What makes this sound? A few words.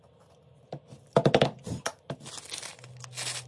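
wood pieces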